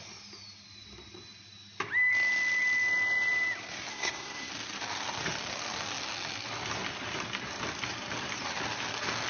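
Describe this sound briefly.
Automatic fireworks cake-making machinery running.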